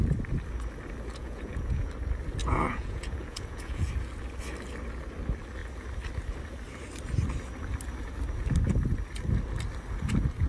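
Wind buffeting the microphone in irregular low rumbles, with light clicks of chopsticks against the wok and rice bowl while a man eats.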